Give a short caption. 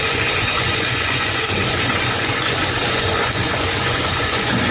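Battered squash blossoms frying in a shallow pan of oil with a faint, steady sizzle, the batter already firm and crisp. A few light clicks of a fork poking and turning them against the pan.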